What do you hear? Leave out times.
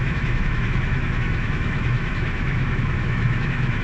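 Steady road and engine noise inside a moving car's cabin.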